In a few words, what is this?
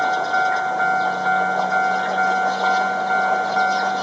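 crossing bell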